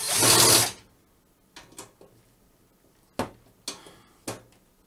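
Cordless drill-driver briefly running as it drives a case screw into a metal PC case's hard drive caddy, stopping about a second in. A few light clicks of metal parts being handled follow.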